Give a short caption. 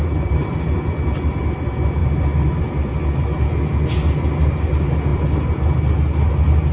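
Diesel locomotive running along the track, heard from its front end, with a steady low engine drone.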